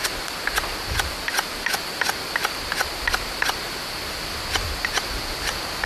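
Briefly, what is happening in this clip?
Knife whittling a piece of green wood: a quick, irregular series of sharp clicks as each shaving stroke bites and slips off the wood.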